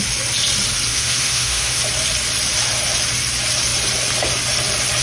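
Flour-dusted beef short ribs sizzling steadily in hot oil in a skillet as they sear.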